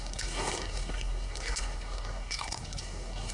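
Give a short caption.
Water sloshing and dripping as hands rub and squeeze tiny shrimp in a steel bowl of water, with a few light clicks now and then.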